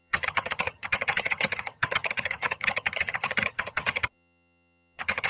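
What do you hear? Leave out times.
Computer keyboard typing.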